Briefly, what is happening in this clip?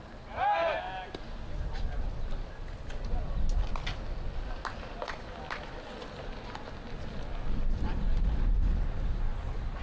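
Outdoor baseball field sound with low wind rumble on the microphone.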